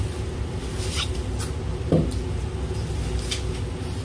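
Steady low room hum, with a single dull thump about halfway through and a few faint soft ticks.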